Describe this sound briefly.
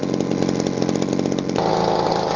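Old brush cutter's small two-stroke engine running steadily.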